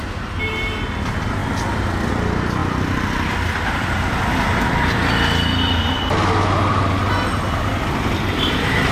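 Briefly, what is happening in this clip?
Busy city street traffic: a steady rumble of engines and tyres.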